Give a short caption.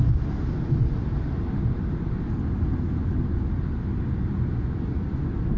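Steady low road rumble of a car driving at highway speed, heard from inside the cabin, with a couple of brief louder bumps.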